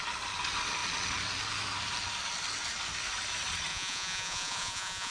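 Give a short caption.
Battery-powered TOMY Trackmaster toy trains running on plastic track: a steady whir of their small electric motors and gears, with the rattle of wheels on the track.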